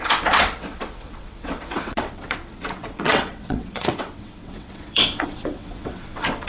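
A key scraping and clicking in a door lock, a run of small clicks and rattles, with one sharp click a little after four and a half seconds in as the lock gives and the door opens.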